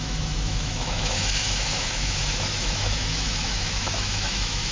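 Meat sizzling on a Weber Q portable gas grill, a steady hiss that grows a little brighter about a second in, over a steady low hum.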